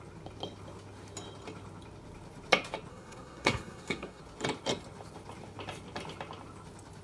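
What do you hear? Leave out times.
Scattered light metallic clicks and clinks of small parts being handled as a Vespa largeframe engine's flywheel is fitted onto the crankshaft and its nut and washer are picked up.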